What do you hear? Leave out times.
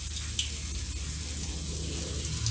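Skewered spiral-cut potato deep-frying in hot oil in a wok.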